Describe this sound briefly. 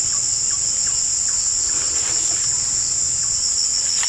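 Steady, high-pitched chorus of insects chirring.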